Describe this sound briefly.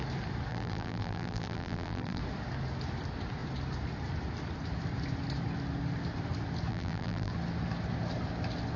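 Steady rain falling.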